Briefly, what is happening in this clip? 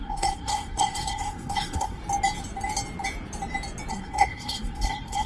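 Bells hung on grazing cows clanking irregularly and without pause, each strike ringing on the same clear pitch.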